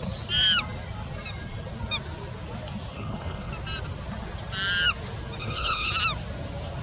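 A series of short, high-pitched animal calls, each rising then falling in pitch. The loudest come at the start and about half a second in, another about five seconds in, and then a quicker run of calls, all over a steady low rumble.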